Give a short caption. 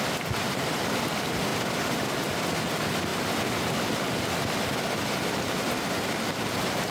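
Heavy rain falling steadily on a bamboo forest and a leaf-thatched shelter roofed with plastic tarp: a loud, even hiss with scattered drop taps.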